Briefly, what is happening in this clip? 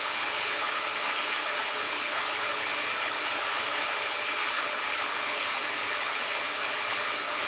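Film projector running: a steady mechanical whir with a constant high hiss that does not change.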